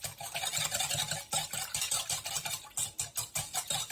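Wire balloon whisk beating a thin powder-and-water mix in a stainless steel bowl: a quick, steady run of metallic clicks and scrapes as the wires strike the bowl, several strokes a second.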